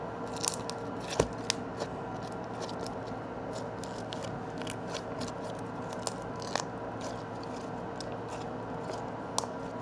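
Wet pink slime being stretched and squished by hand, giving scattered sticky clicks and crackles, thickest in the first half.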